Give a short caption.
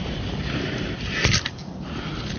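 Leafy tree branches rustling and crackling as they are grabbed and pushed aside, with scattered snaps and knocks.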